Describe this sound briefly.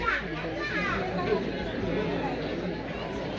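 Crowd chatter: many people talking at once in overlapping voices, with no single voice standing out.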